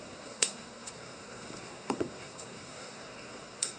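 Small bonsai scissors snipping off damaged leaves and shoots from a zelkova bonsai: a few short sharp snips, one about half a second in, two close together around two seconds, and one near the end.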